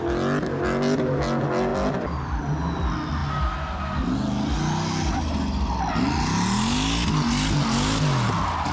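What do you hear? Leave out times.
Drift cars' engines revving up and falling back again and again as they slide past, with tyres skidding and squealing.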